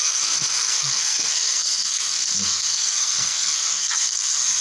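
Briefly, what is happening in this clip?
Clothes and a cardboard box being handled: soft rustling and light knocks of cardboard over a steady background hiss.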